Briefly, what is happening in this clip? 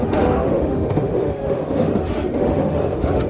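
Skateboard wheels rolling steadily over rough concrete, with a few sharp clacks from the board.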